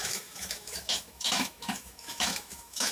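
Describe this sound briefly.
Preás (wild cavies) feeding in a pile of leaves and vegetables: faint, irregular rustles, crunches and small clicks of nibbling and moving through the greens.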